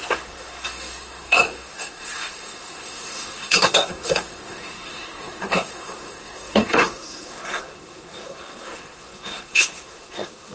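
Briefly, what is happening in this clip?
Metal clinks and knocks of hand tools and small engine parts being handled while the flywheel nut is done up.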